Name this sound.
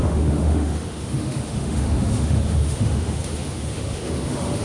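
thunder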